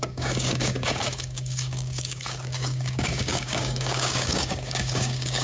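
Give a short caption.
Thin aluminium foil wrapper being peeled and crinkled by hand off a chocolate surprise egg.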